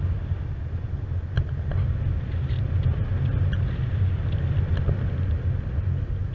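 Wind buffeting an action camera's microphone during a paraglider flight: a steady low rumble, with a few faint short ticks.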